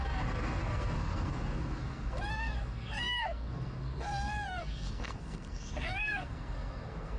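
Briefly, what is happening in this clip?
Kitten meowing over and over in short, high mews, each rising and falling in pitch.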